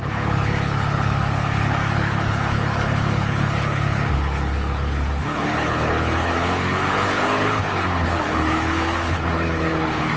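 Race-prepared Chevrolet Camaro's V8 engine at high revs heard from inside the cockpit. It holds a steady note for the first half, then its pitch wavers, rising and falling as the revs change, before steadying again near the end.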